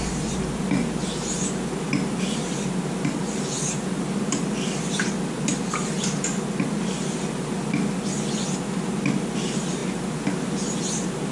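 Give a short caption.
Straight razor stroked edge-trailing across the 1000-grit side of a King combination whetstone.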